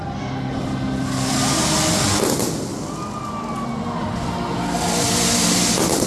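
Fireworks display, with shells going off in sharp bangs about two and a half seconds in and again near the end, over a bed of sustained tones.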